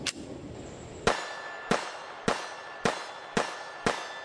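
Two faint clicks, then a CZ-50 .32 ACP blowback pistol fired seven times in quick succession, about half a second apart. Each shot leaves a short ringing tail.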